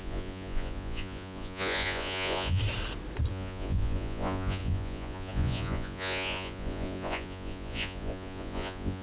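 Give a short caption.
Close-up eating sounds of a person eating rice and mutton curry by hand.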